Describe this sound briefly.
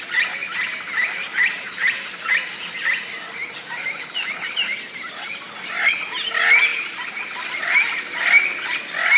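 A chorus of birds chirping and calling in many short, quick notes over a steady high-pitched hum.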